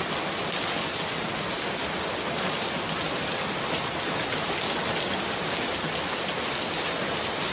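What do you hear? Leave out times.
Steady heavy rain falling: an even hiss with scattered individual drops ticking through it.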